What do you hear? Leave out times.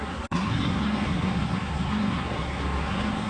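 Roosters and hens calling, with crowing and clucking.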